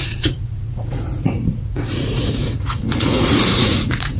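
Trading cards handled in the hands: cards sliding and rubbing against each other while being sorted, with a few light taps, the rustling loudest about three and a half seconds in.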